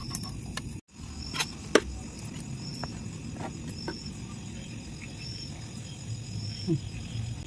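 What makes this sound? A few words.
cutlery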